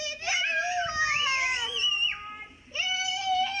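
A young child's high-pitched, drawn-out squealing: a wavering call that glides up and down, then after a short pause a second long, level note.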